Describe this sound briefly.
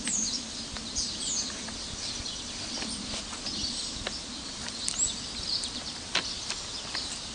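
Forest ambience with several small birds chirping and singing throughout.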